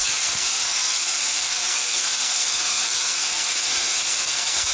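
Chopped onion and bay leaves sizzling in olive oil in a stainless steel sauté pan: a steady, even hiss.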